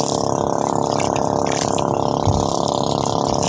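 Water sloshing and dripping around a small outrigger boat at sea, with light clicks and a steady low hum underneath.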